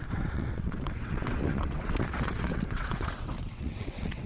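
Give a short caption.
Heavy wind rumble on an action camera's microphone as a mountain bike rolls fast down a dirt trail, its tyres running over the ground and the bike rattling and clicking over the bumps.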